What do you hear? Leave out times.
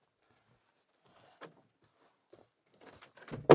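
A few light knocks.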